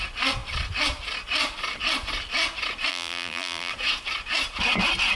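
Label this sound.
hand saw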